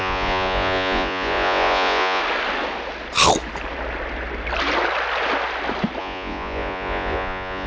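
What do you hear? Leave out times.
Underwater bubbling and gurgling water ambience, starting after a brief silence.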